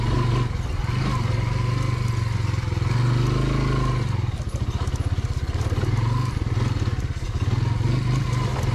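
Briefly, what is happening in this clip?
Motorcycle engine running continuously under way, its pitch rising and falling as the throttle opens and closes.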